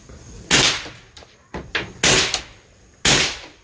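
Three suppressed shots from a Ruger Mark IV .22 LR pistol fitted with an Advanced Armament Prodigy suppressor, firing supersonic ammunition: sharp cracks about a second and a half apart, then a second apart, each dying away quickly.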